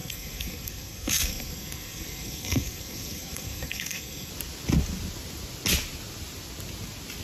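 Small campfire of kindling sticks burning, the wood crackling with a few sharp pops: two loud cracks, about a second in and about five and a half seconds in, with softer pops and ticks between them.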